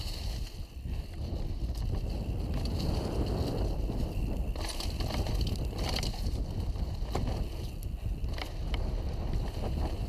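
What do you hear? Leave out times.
Mondraker Dune RR mountain bike riding fast downhill on a dirt trail: wind rushing over the camera microphone and tyres rumbling on the dirt, with scattered knocks and rattles from the bike over bumps.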